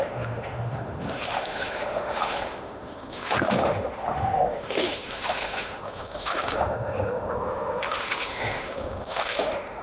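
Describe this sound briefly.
Single-blade paddle stroking through lake water from a paddleboard.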